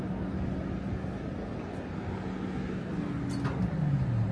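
A tow truck's engine running steadily with a constant low hum. Near the end a lower tone slides briefly down in pitch.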